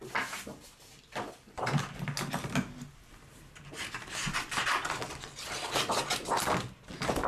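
Cardstock and a plastic cutting plate being handled on a tabletop: several short clacks and knocks, with paper rustling and scraping in between.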